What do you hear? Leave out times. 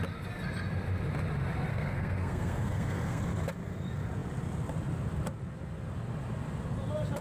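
Steady roadside traffic rumble with passing vehicles, and indistinct voices in the background.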